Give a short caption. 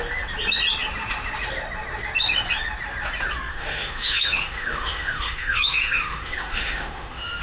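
Many American Singer canaries singing together: long rolling trills.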